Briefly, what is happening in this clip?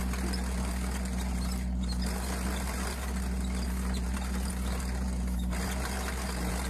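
Excavator with a chain trencher attachment running steadily as the chain digs a narrow ditch through soil: a constant engine hum under dense mechanical noise, which dips briefly a few times.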